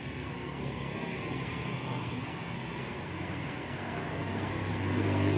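Road traffic: a vehicle engine running past, growing louder near the end, over steady street noise, with a quiet voice underneath.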